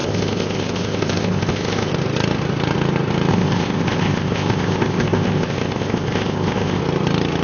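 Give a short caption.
Ariens Snowtech snowblower's LCT engine running steadily with the choke applied, the only way it will run.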